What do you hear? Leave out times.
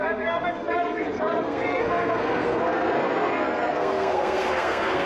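A pack of winged sprint cars' V8 engines running on a dirt oval.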